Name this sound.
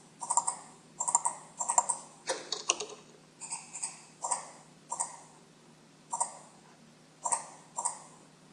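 computer mouse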